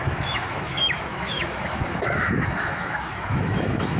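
Birds calling: several short falling chirps in the first half, then a sharper call about two seconds in.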